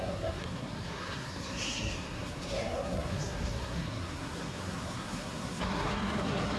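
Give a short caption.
Birds chirping in short high calls over a low street hum.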